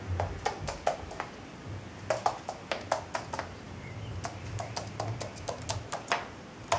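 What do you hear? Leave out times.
Common wood pigeon's claws clicking and tapping irregularly on a laminate floor as it walks and pecks at crumbs. A low rumble comes and goes behind it.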